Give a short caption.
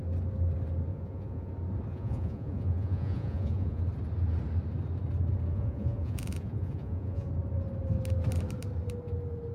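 Inside a moving car: the steady low rumble of engine and tyre noise, with a faint whine that slowly drifts up and down in pitch as the speed changes.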